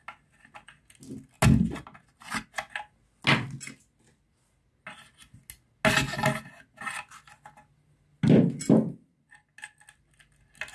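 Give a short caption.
Handling noises from wiring the terminal box of an electric water pump motor: scattered knocks and thunks as the cable and wires bump the plastic casing, with scrapes and rustles of wire between them, two of the knocks louder than the rest.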